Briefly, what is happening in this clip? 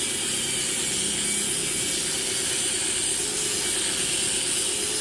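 Angle grinder cutting through a motorcycle exhaust muffler's casing along the factory weld seam, running steadily. Its whine wavers slightly as the disc bites.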